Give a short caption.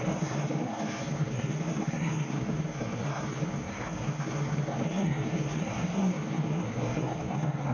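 Indonesian diesel-electric locomotive sounding its horn as it approaches.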